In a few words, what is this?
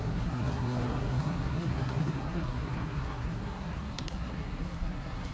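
ambience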